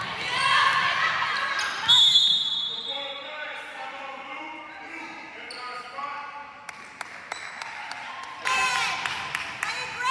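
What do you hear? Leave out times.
A basketball dribbled on a hardwood gym court during play, echoing in a large hall, with voices calling out all through.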